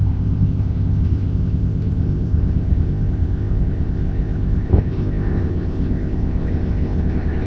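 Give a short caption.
Steady low rumble of wind on the microphone and a ship under way at sea.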